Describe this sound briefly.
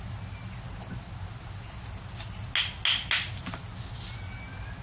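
A cricket-like insect chorus.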